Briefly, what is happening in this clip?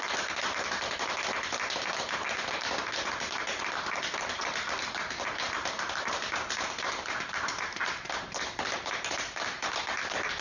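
Audience applauding.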